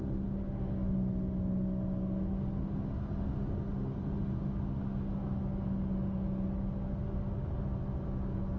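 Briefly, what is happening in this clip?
Jetski engine running at a steady high speed, its drone holding an even pitch, over rushing wind and water noise.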